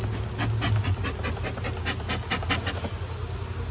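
Bee smoker's bellows squeezed in a quick run of breathy puffs of air, driving smoke over the open hive to calm the bees; the puffing stops about three seconds in.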